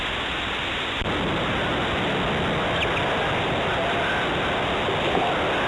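A few faint, short peeps from baby birds huddled in a box, about two and a half seconds in and for a few seconds after, over a steady rushing noise.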